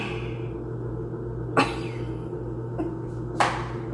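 Hands working a raw, partly frozen whole chicken in a stainless-steel sink: a brief rustle at the start, then two short, sharp wet smacks, the louder one near the end, over a steady low hum.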